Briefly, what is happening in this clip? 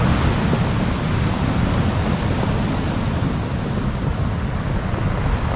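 Sea surf breaking and washing on a pebble beach, with wind buffeting the microphone.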